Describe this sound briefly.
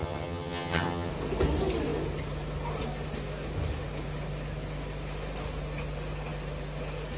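Bottle filling and capping line running: a steady machine hum with occasional sharp clacks and knocks.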